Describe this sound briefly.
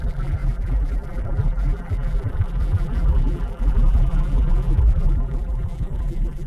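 Wind buffeting the microphone on a moving ferry's open deck.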